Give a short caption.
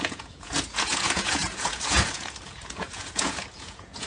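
Wrapping crinkling and rustling as gift packages are handled and unwrapped, in irregular bursts with a few louder crackles.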